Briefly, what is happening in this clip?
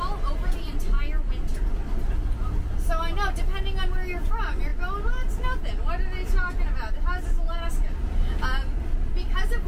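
Steady low engine and road rumble inside a moving vintage tour bus, with a voice talking over it throughout.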